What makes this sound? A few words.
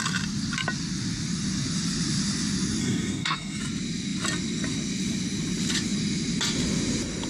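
camping stove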